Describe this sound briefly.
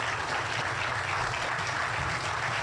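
An audience applauding: many people clapping at once in a steady, dense patter.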